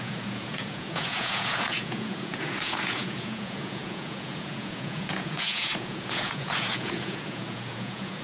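Paper stickers being handled and swapped by hand: short bursts of paper rustling and sliding, about four times, over a faint background hum.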